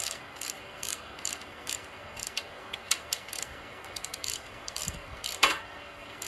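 Hand ratchet clicking in short back-strokes as connecting rod cap nuts are run down snug, about two to three clicks a second, unevenly spaced. There is one louder metallic clink near the end.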